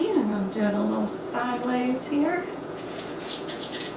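A woman's voice making a few short, low sounds in the first half, over soft rustling of artificial foliage being handled on a grapevine wreath.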